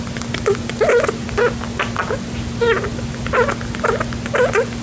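Senegal parrot making soft little squeaks and clicks during its courtship (mating) dance: a quick string of short notes, about two a second, some sliding in pitch.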